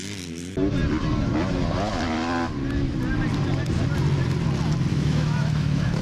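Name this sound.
motorcycle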